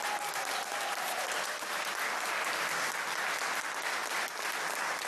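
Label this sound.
applause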